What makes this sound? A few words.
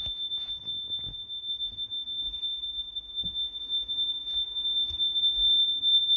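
alarm siren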